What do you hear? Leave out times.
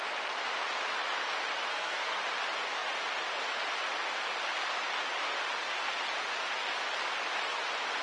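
Steady rain and wind: an even, unbroken hiss that stays level throughout.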